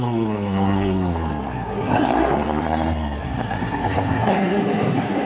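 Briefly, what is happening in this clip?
Diesel pickup truck engines revving hard, their pitch rising and falling again and again.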